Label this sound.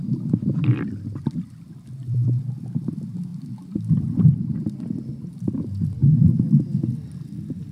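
water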